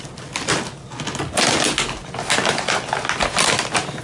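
Plastic Doritos snack bags crinkling and rustling in irregular bursts as they are handled and swapped.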